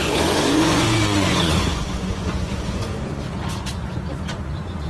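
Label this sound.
scooter engine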